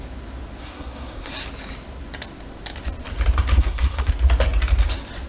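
Typing on a computer keyboard: a quick run of keystrokes starting about one and a half seconds in, with a low rumble under the middle of the run.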